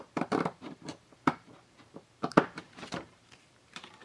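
Scissors snipping through folded cardstock in a series of short, sharp cuts, with paper being handled as the trimmed piece comes away.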